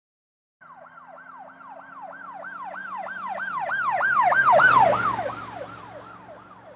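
Ambulance siren yelping in a fast repeating sweep about three times a second. It grows louder as it approaches, peaks with a rush of vehicle noise about four and a half seconds in, then fades away as it passes, its pitch dropping a little.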